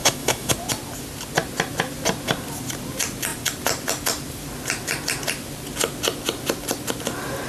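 Ink blending tool's foam pad dabbed against the edges of a paper cutout to ink them: a run of light, sharp taps, about four or five a second, in short bursts with brief pauses.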